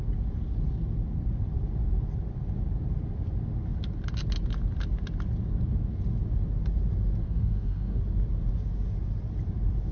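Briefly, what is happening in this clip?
Car cabin noise while driving on a wet road: a steady low rumble of engine and tyres.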